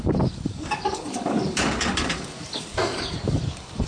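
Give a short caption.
Irregular knocks, clatter and rustling from hands working on metal parts in a combine harvester's engine bay.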